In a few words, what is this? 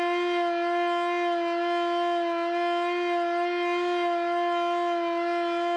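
siren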